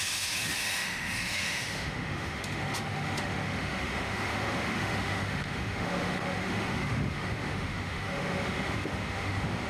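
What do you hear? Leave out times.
Log-feeding chain conveyor and sawing machinery of a wood log segment-sawing line running with a steady low hum and a faint steady whine.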